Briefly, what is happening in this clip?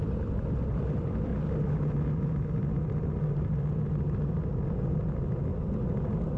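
Wind rushing over a bike-mounted GoPro's microphone on a fast road-bike descent: a loud, steady rumble.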